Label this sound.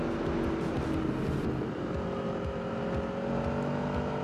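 motorcycle engine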